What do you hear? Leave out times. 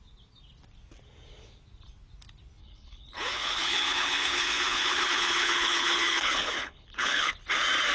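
Cordless drill with a hole saw boring into a coconut's husk.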